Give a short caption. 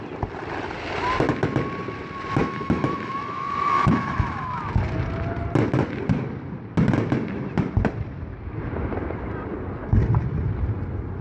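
Aerial fireworks display: shells bursting in a steady barrage of sharp bangs, several close together at times, with haze and crackle between them.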